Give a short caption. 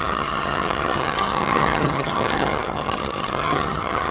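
Talaria Sting electric dirt bike ridden along a dirt trail: a motor whine rising and falling with speed over tyre and ground noise, with wind buffeting the microphone.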